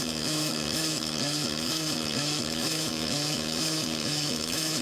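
Pulsed MIG welding arc from a Fronius Fortis welder running in SynchroPulse mode: a steady buzz whose pitch steps back and forth between two levels several times a second as the pulse switches between its two power settings, over a constant hiss.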